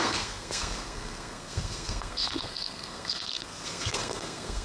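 Light handling sounds of a cardboard parcel on a wooden table: a handful of short, scattered taps and clicks from hands moving on and around the box.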